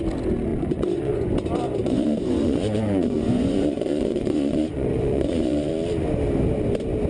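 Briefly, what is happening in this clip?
Dirt bike engine running hard and revving up and down over and over under the throttle.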